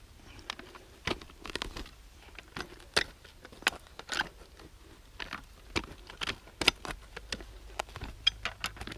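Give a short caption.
Green folding shovel digging into forest soil: irregular scrapes and chops of the steel blade as earth is loosened and scooped out of a small hole.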